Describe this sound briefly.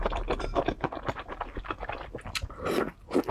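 Close-miked chewing and biting of oden fish cakes and fish balls.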